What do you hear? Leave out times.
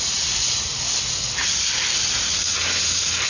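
Garden hose spraying water onto a concrete patio to wash off dirt, a steady hiss with a few knocks.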